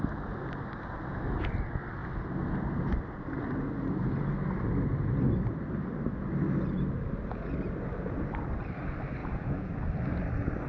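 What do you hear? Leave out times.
Sea-Doo GTX personal watercraft under way on choppy sea: a steady engine drone mixed with spray off the hull and wind buffeting the microphone.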